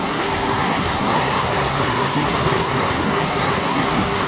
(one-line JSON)
{"title": "玉門關, 種瓜坑, Puli Township - sound of the river", "date": "2016-07-27 14:46:00", "description": "The sound of the river\nZoom H2n MS+XY +Spatial audio", "latitude": "23.96", "longitude": "120.89", "altitude": "420", "timezone": "Asia/Taipei"}